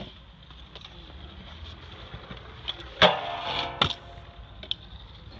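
Stunt scooter clattering on the skatepark's metal rail and concrete: a loud metallic hit with a brief ringing about three seconds in, then a second sharp knock about a second later.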